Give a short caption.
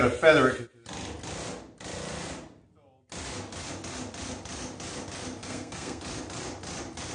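Long-stroke air hammer with a panel-flanging head beating along the edge of a sheet-metal bed panel, folding it over.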